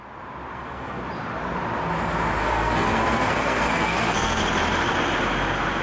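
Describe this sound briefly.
A car driving past on the street, its tyre and engine noise swelling to a peak and easing off.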